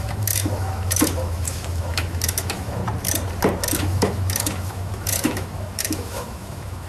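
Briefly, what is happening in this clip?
Ratchet wrench clicking in short irregular runs, with light metal clinks, as the alternator's mounting bolts are threaded in and tightened down.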